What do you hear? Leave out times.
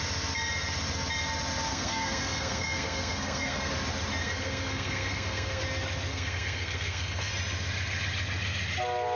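Amtrak passenger train hauled by a GE Genesis diesel locomotive moving off and passing close by: a steady low engine drone with wheel and rail noise, and the locomotive bell ringing at an even pace.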